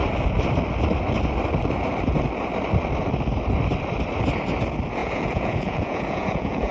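Lanshan multi-fuel camp stove burning on liquid fuel with a steady rushing roar, mixed with wind buffeting the microphone.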